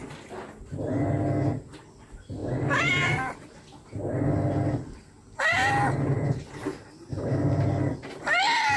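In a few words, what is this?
cat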